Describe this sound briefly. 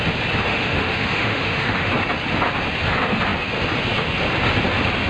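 Cab noise of LMS Black Five 4-6-0 steam locomotive 44767 on the move, heard from the footplate: a steady, loud mix of running and rattling with wheels on the rails and steam hiss. The sound changes a moment after it starts, at a cut between clips.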